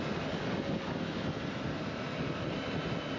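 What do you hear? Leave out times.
KTM 790 Adventure's parallel-twin engine running at road speed, its note shifting a little with the throttle, under steady wind noise on the microphone.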